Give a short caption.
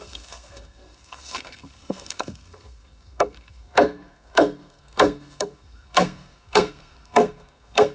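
A blade chopping into a thick green bamboo culm to cut a notch.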